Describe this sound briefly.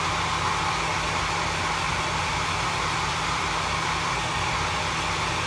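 Handheld hair dryer blowing steadily on one setting, drying freshly applied chalk paste.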